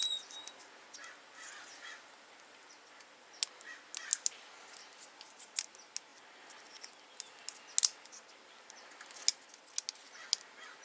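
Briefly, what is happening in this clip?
Plastic wiring-harness loom and trim pieces being pried and pushed apart by hand.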